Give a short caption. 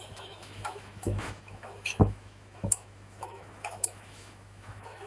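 Computer mouse clicking, faint and irregular.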